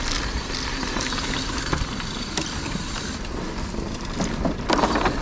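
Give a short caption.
Wind rumbling on the microphone of a mountain bike riding downhill, over tyre noise on dirt, with scattered clicks and rattles from the bike on rough ground.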